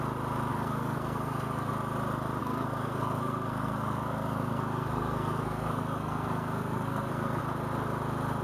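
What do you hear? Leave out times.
Lawn tractor with hydrostatic transmission, its small engine running steadily as it drives.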